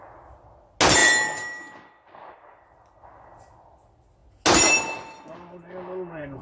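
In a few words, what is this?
pistol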